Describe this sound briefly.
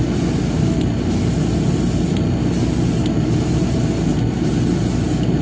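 Airbrush hissing in short, repeated trigger bursts as it sprays red paint onto a small plastic model part, over a steady machine hum.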